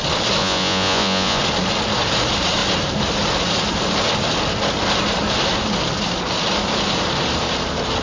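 Steady, loud noise of strong wind and rain on the microphone in the field close to a tornado.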